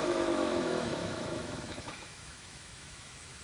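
Off-road motorbike engine running low with a slightly falling pitch, fading and dying away about two seconds in, with the bike down on its side after a failed hill climb.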